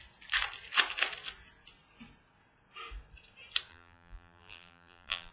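Football trading cards being handled and flipped through by hand: several short, sharp flicks and snaps of card stock at irregular intervals, a quick cluster of them about a second in, then single ones.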